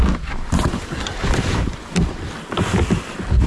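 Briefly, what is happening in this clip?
Irregular knocks, thumps and rustling of a person moving about in a small wooden hide, with clothing brushing close to the microphone.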